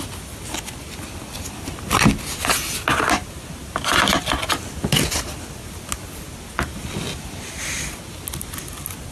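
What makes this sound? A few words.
noise putty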